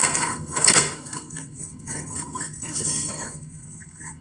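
Plastic laptop casing being handled and prised at, rubbing and scraping, with one sharp plastic click about a second in, then faint scuffs and a short click near the end.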